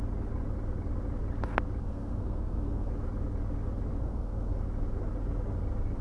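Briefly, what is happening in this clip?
Scania OmniLink bus engine running with a steady low rumble and hum, heard from inside the passenger saloon.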